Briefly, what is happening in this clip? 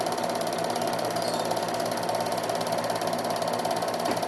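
Film projector running with a steady whir and clatter.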